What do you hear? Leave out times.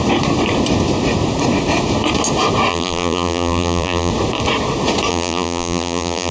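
A 10-month-old Akita dog panting steadily while it mouths and play-bites a person's hand.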